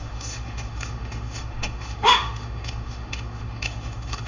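Close-up chewing and crunching of fried chicken nuggets, with many small crunchy clicks over a steady low hum. One short, sharp, pitched sound cuts in about two seconds in.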